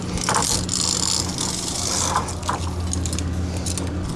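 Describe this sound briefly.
Plastic pull chain of a backdrop roller system rattling and clicking in short, irregular bursts as it is handled and fitted, over a steady low hum.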